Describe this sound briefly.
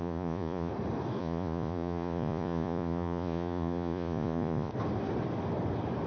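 A tornado's loud, steady low roar, an unbroken rumble with no let-up.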